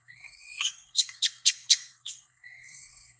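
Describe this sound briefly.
Infant long-tailed macaque crying: short, high-pitched rising whimpers, broken by bursts of rapid squealing cries a few times.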